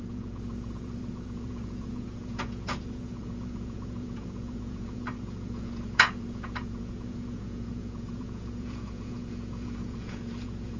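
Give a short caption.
A steady low hum, with a few sharp clicks and knocks of kitchenware being handled.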